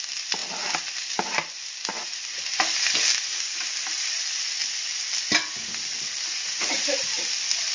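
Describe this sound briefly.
Chopped onion sizzling in hot oil in a frying pan, with a steady hiss and irregular knocks and scrapes of a metal spatula against the pan as it is stirred.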